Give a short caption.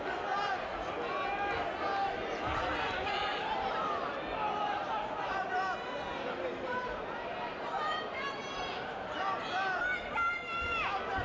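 Crowd of spectators at a boxing bout shouting and chattering, many voices overlapping steadily, with a few low thuds.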